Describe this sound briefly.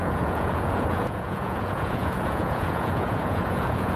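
Beta Alp single-cylinder trail motorcycle running at a steady road speed, its engine note mixed with heavy wind rush on the microphone.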